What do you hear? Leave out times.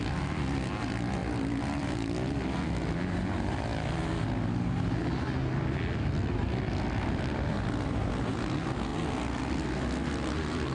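Engines of several motocross bikes and a sidecarcross outfit running at once on a dirt track, their pitch rising and falling as the riders open and close the throttle.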